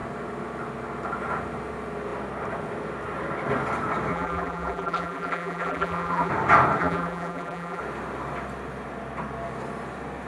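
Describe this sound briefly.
Excavator engine running steadily while its bucket and hydraulic thumb clank and scrape through metal sheeting and demolition debris on a concrete floor.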